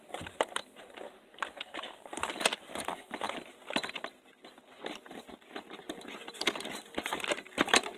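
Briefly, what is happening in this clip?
Handling noise on a covered phone's microphone: dense rustling and scattered clicks and knocks.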